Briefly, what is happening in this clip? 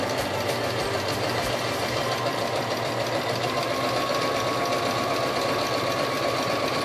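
Electric domestic sewing machine running steadily, its needle stitching a tight zigzag through fabric.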